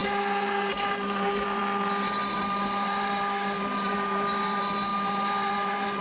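ShopBot desktop CNC router spindle running with a steady whine as its bit carves a cherry panel on a finishing pass.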